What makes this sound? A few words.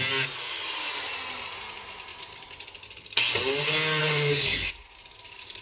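angle grinder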